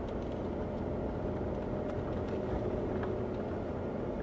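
Jeep Wrangler JKU Rubicon driving at a steady pace on a snowy dirt track: engine running evenly under a constant rumble of tyre and road noise.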